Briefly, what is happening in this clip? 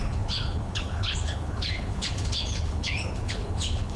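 A flock of Eurasian tree sparrows chirping.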